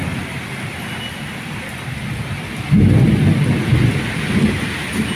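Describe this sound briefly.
Steady rain.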